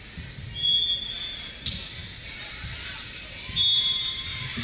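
Sports whistle blown twice in a large echoing gym, each blast a steady high tone under a second long, the first about a second in and a louder one near four seconds in. There is a sharp slap of a volleyball being hit just before two seconds.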